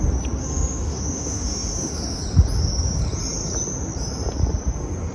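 Insects chirping in a continuous high-pitched trill that swells and fades in repeated pulses, over a faint low rumble.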